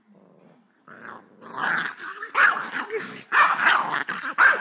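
Boxer puppy growling and barking in repeated rough bursts, starting about a second in and getting louder: a puppy in the middle of a frenzied fit.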